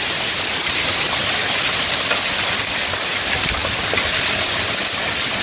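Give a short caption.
Heavy, wind-driven rain of a severe thunderstorm with straight-line winds: a dense, steady hiss of rain on the ground, roof and trees.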